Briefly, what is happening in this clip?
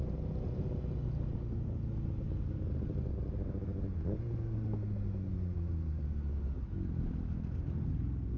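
Motorcycle engine under way.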